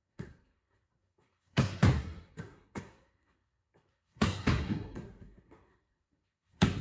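A volleyball struck hard by hand three times, a loud slap each time, each followed by a few quicker thuds of the ball bouncing, with a short echo of a small room.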